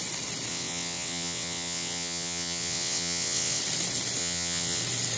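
A steak sizzling steadily as it sears on the hot grate of a Philips Smoke-less infrared indoor grill, over a faint steady low hum.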